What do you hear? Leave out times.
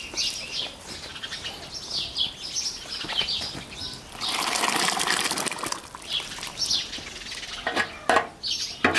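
Small birds chirping in repeated short bursts.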